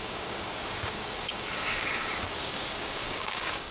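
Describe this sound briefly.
Steady rustle of wind through aspen leaves, with a few short high bird chirps.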